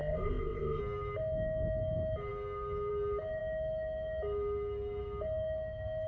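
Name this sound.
level crossing siren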